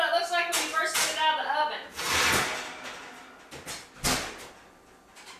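A voice away from the microphone for about two seconds, then a short clatter and, about three-quarters through, a single thud of a door shutting.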